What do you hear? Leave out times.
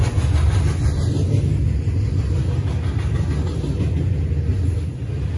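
Double-stack intermodal freight train of well cars rolling past at speed: a steady, loud rumble of steel wheels on the rails.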